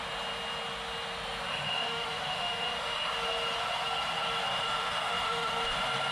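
Electric subway train pulling away and accelerating. Its motor whine slowly rises in pitch and grows louder.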